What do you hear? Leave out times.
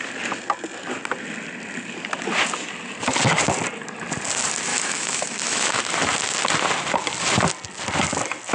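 Plastic toy trains and track clattering and knocking as they are handled.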